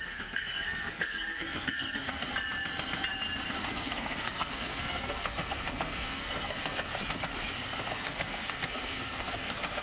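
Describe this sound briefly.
NJ Transit commuter train of double-deck multilevel coaches passing at speed, its wheels clicking rapidly over the rail joints.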